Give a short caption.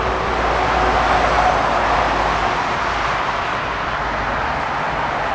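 Two jet airliners taxiing one after the other. First a Boeing 767-300ER freighter's engines at taxi power.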